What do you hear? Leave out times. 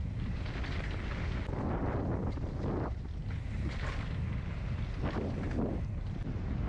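Wind buffeting the microphone of a camera riding on a downhill mountain bike, with the bike clattering and rattling over rough, rocky trail in an irregular stream of knocks.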